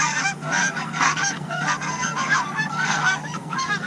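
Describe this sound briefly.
A large flock of geese honking overhead.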